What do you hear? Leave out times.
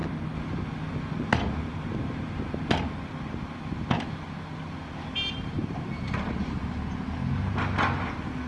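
Six-wheel dump truck's diesel engine running while the raised tipper bed is worked, its revs rising and falling a few times. About a dozen sharp knocks come at irregular spacing over the engine.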